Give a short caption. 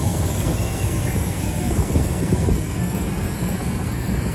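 NJ Transit passenger coaches rolling slowly past on the track: a steady low rumble of wheels on rail, with wind buffeting the microphone.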